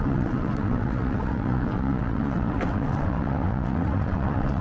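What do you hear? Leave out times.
Steady city road traffic noise, cars running on the street nearby.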